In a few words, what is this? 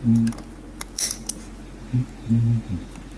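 scissors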